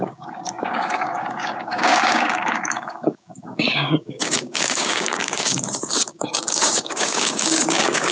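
Paper burger wrapper being unwrapped and crinkled by hand. It rustles irregularly at first and becomes a dense crackle about halfway through.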